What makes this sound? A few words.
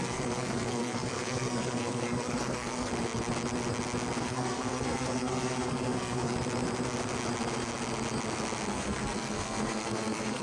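drone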